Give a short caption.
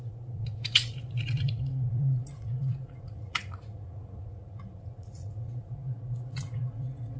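Slime being mixed by hand: irregular squishy crackles and small pops, with sharper clicks here and there.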